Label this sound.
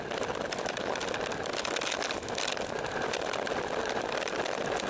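bicycle horn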